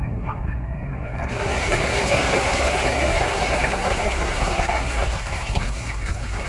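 A steady rushing hiss that starts about a second in and cuts off abruptly near the end.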